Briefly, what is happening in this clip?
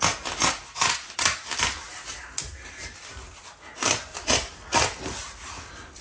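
Carpet being trimmed along a row with a hand cutter.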